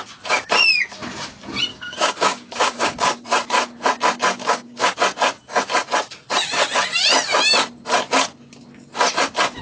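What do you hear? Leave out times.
A mature coconut half being grated by hand on a coconut grater stool (kudkuran).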